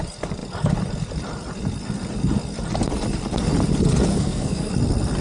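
Mountain bike rolling down a dirt trail: a steady rumble of tyres and wind, with a few sharp knocks and rattles from the bike, the loudest right at the start and two more about three and three and a half seconds in.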